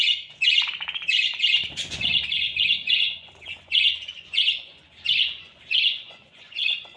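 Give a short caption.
A flock of budgerigars chattering: a dense, steady run of short chirps from many birds at once.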